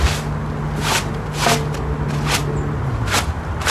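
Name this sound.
clicks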